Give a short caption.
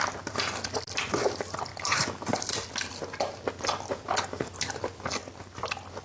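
Close-up chewing and crunching of a mouthful of rice, mutton curry and crisp papad, with many short crackles and wet mouth sounds throughout.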